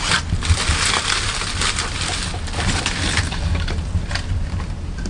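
Dry brush or sticks crunching and crackling, dense with small snaps for about three seconds, then fainter scattered clicks, over a steady low rumble.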